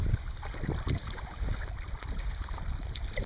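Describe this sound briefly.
Wind rumbling on the microphone over water splashing and lapping around a sea kayak as it is paddled through small choppy waves.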